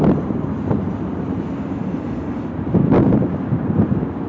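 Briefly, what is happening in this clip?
Tank cars of a slow freight train rolling across a steel girder bridge overhead: a steady heavy rumble broken by a few sharp clanks.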